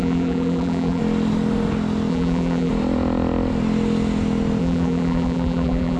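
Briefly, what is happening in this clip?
Yamaha WR125 supermoto's 125 cc single-cylinder four-stroke engine running through an aftermarket exhaust while riding.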